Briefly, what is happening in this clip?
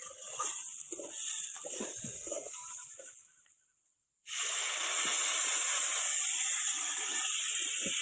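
A metal spatula scrapes and clacks against a steel kadhai of rice and snails.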